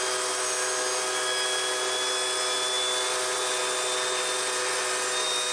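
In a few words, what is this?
turbocharger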